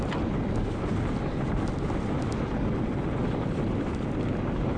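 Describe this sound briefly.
Wind buffeting the microphone on a moving fat-tire e-bike, over the steady noise of studded fat tires rolling on packed snow, with scattered small clicks and crunches.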